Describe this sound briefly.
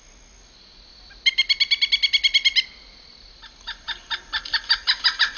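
Pileated woodpecker calling: two quick bursts of rapid, evenly repeated notes.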